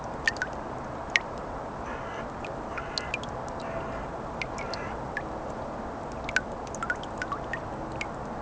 Kaunas, Lithuania - Melting ice plates dripping
Water dripping from the melting ice plates on the shore of Neris river. Recorded with ZOOM H5.
Kauno apskritis, Lietuva, 23 February 2021, 17:54